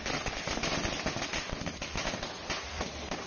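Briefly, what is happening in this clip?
A 5000-wala ladi, a long chain of small firecrackers, going off continuously: a dense, unbroken rattle of bangs.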